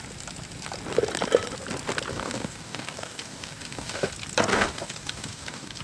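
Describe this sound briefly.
Wood campfire crackling.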